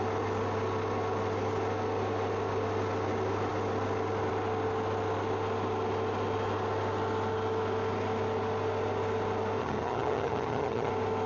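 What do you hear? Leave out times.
Steady, loud hum and whir of the equipment in the machine room of a series 461 electric locomotive: the main transformer's deep hum under the rushing of the cooling blowers, with a steady whining tone on top.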